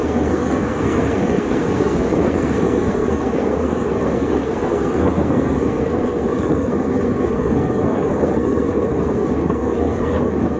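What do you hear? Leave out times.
Steady wind and tyre noise from a road bike riding on pavement, heard through a handlebar-mounted camera.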